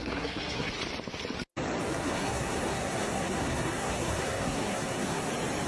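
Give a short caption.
Heavy rain pelting umbrellas and rocks, with many sharp taps.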